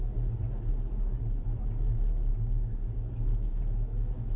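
Steady low rumble of wind buffeting a bicycle-mounted GoPro's microphone, with the tyres rolling on asphalt.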